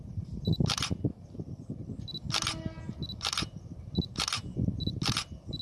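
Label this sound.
clicks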